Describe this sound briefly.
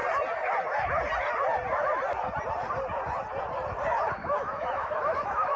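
A large group of Alaskan husky sled dogs yipping, whining and barking all at once: a continuous chorus of many overlapping high calls.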